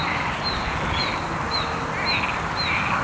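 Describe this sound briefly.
Steady rain falling on a flooded pond and garden, with animal calls over it.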